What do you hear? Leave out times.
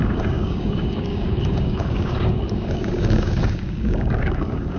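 Mountain bike riding over a loose dirt and gravel track, heard from a camera mounted on the bike: a continuous rush of wind on the microphone and knobby tyres rolling over stones, with frequent rattles and clicks from the bike.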